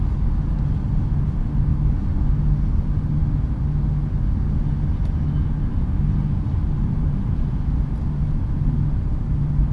UniGardening HU Adlershof, Newtonstraße, Berlin, Germany - Noise pollution by chemistry building at uni gardening
Sitting on a bench in front of the green house with right ear to the chemistry building and left ear facing to the street.
Recorder: Tascam DR-05
Deutschland, 28 November 2021, 14:30